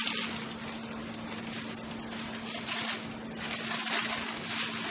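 Tissue paper rustling and crinkling as it is handled and bunched up, in several bursts.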